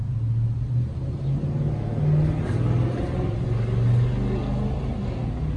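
A motor engine running steadily nearby, its low hum rising and falling slightly in pitch.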